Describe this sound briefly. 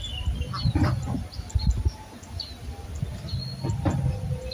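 Small birds chirping and twittering outdoors.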